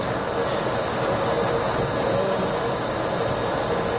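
Walt Disney World resort monorail running along its concrete beamway, heard inside the front cab: a steady running noise with a faint steady whine.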